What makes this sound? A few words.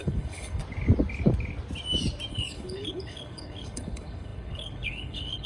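bird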